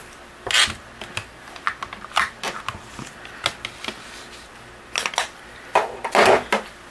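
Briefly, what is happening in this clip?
Light clicks, taps and brief rustles of cardmaking tools handled on a tabletop: a stamping positioner and an anti-static powder pouch being dabbed over cardstock.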